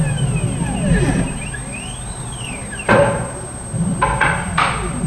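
Stepper motors of a CNC gantry machine whining as they drive the tool head, the pitch sliding up and down as each move speeds up and slows. A sharp click about three seconds in, the loudest sound, then three quicker knocks a second later.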